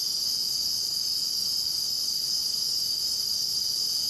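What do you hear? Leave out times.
Night rainforest insect chorus: crickets and other insects trilling in a continuous, steady high-pitched din.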